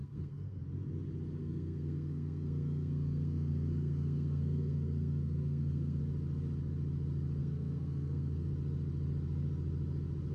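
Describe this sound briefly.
ISX Cummins inline-six diesel of a dump truck pulling a full load of gravel, heard from inside the cab. The engine drones steadily, with three short drops in power as gears are changed.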